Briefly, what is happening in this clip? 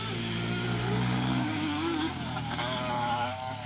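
Two sport quads racing: a Yamaha Banshee two-stroke twin on Toomey expansion pipes and a stock Bombardier DS650 four-stroke single, at full throttle.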